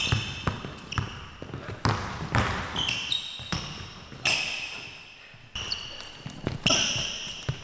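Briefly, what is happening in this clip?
A basketball dribbled on a hardwood gym floor, with repeated sharp bounces and sneakers squeaking as the players cut and drive, in a large echoing gym.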